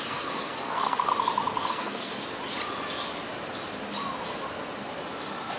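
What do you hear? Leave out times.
Dove cooing.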